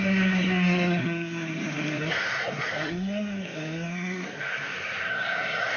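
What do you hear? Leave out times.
A small car's engine revving hard, its pitch rising and falling again and again as it is driven fast through bends.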